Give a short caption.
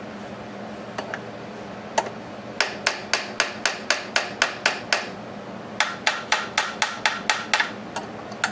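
Rapid light hammer taps, metal on metal, on a seized cast-iron part of a 1930 Briggs & Stratton model FH engine held in a vise, shocking it to work it loose.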